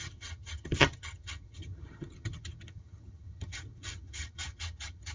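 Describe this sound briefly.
Foam sponge dabbed again and again on an ink pad: a run of soft, quick taps and light rubbing.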